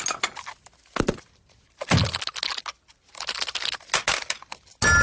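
Small hard objects dropped one after another, clattering onto a hard floor in five or six separate bursts. The last burst has a brief ringing note, about five seconds in.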